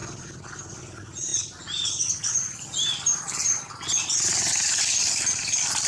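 Infant macaque crying: a string of short, high squeaks starting about a second in, breaking into a louder, continuous high-pitched scream a little after the middle.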